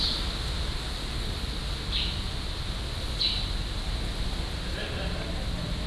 東安宮, Magong City - In the temple
In the temple, Birds singing, Wind